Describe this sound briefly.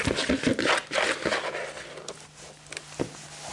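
Hands rubbing and massaging a wet marinade into a raw turkey leg in a plastic bowl.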